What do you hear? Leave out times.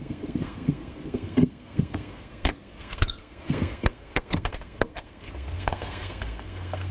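Irregular clicks and knocks of a screwdriver and metal fittings being worked loose on a hot tub heater's wiring and bonding strip.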